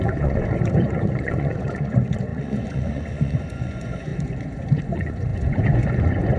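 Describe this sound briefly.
Underwater sound of a scuba diver breathing through a regulator.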